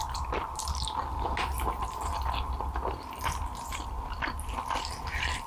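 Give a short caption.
Close-miked eating sounds.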